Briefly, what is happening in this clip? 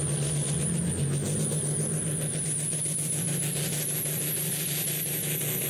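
International Harvester Pro Farm pulling tractor's turbocharged diesel running at full throttle under load, its turbo whistle wavering and climbing slowly higher.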